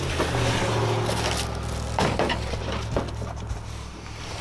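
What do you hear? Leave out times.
Cardboard boxes and clutter being shifted and rummaged through by hand: irregular scraping, rustling and knocks of cardboard and wood.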